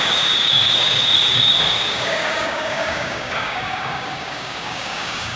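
Ice hockey referee's whistle blowing one long, steady high blast of about two seconds, signalling a stoppage in play.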